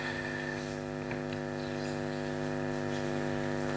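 Steady electrical mains hum from the sound system: a constant buzzing drone made of a stack of even tones.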